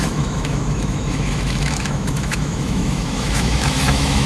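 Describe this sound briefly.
Steady low outdoor rumble with a few faint scattered clicks.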